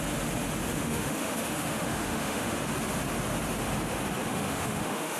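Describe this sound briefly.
Mercedes Arocs 1833 street sweeper at work: a loud, steady rushing from its suction blower, rotating brushes and water spray.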